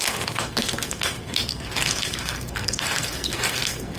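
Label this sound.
plastic packet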